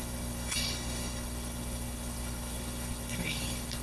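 A single sharp click about a second in, over a low steady hum, with a faint breath and a small tick near the end.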